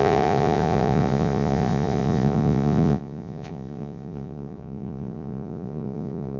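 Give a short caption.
Starship SN15's Raptor rocket engine firing on its landing burn.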